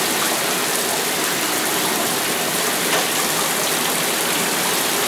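Handheld shower sprayer running, water hissing steadily onto a wet miniature schnauzer and splashing in the bathtub as the soap is rinsed out of its coat.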